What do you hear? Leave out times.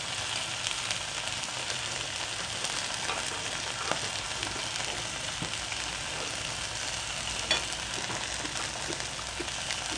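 Slices of marinated beef sizzling on a hot nonstick grill pan: a steady frying hiss with scattered small pops.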